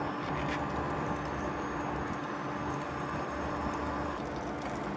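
Oil sizzling with small, scattered crackles around breadcrumb-coated corn dogs shallow-frying in a pan on an induction cooktop, over a steady electrical hum.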